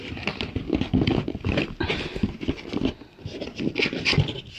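Cardboard box being opened by hand: irregular scrapes, taps and rustles as the lid flap is worked loose, with a louder rustling scrape about four seconds in.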